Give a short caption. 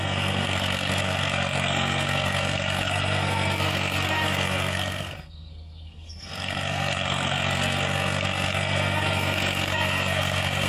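Tractor engine running steadily.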